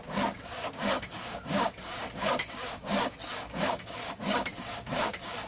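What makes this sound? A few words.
handsaw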